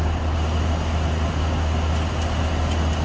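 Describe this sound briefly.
Steady flight-deck noise of a Boeing 737-800 in flight: an even rush of airflow and engine noise over a deep constant hum, with a faint high whine.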